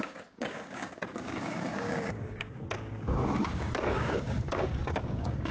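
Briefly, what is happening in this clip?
Skateboard wheels rolling on rough asphalt and concrete, broken by many sharp clacks of the board striking the ground, in a run of separate takes.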